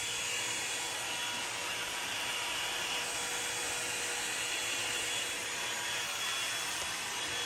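Hair dryer blowing steadily: a constant rush of air with a faint hum.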